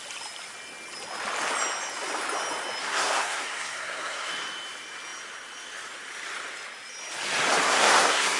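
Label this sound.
sea waves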